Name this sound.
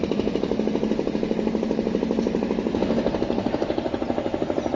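engine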